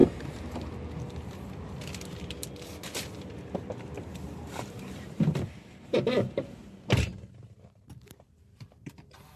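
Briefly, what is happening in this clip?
A Suzuki Ciaz's driver door opened and a person climbing into the seat with a few knocks and rustles.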